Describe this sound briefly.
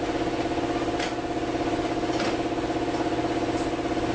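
A machine motor running steadily with a fast, pulsing hum, unchanging throughout, with a few faint clicks over it.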